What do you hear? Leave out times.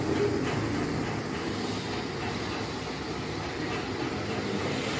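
Steady room noise with a low, even hum.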